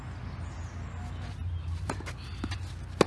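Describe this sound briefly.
Tennis ball knocks on a clay court.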